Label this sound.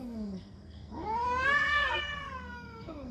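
cat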